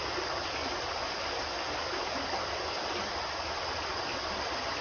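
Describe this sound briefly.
Creek water running steadily over shallow riffles, an even rushing with a steady high-pitched tone over it.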